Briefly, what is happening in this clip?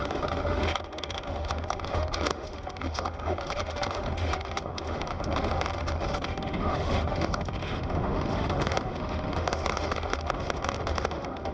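Mountain bike descending fast on a loose rocky trail: knobby tyres crunching over gravel and stones, with a constant clatter of rattles, under heavy wind buffeting on the camera microphone.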